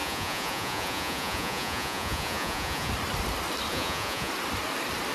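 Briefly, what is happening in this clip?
Steady rain falling on a pond's water surface, an even hiss.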